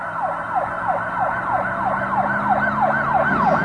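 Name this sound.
siren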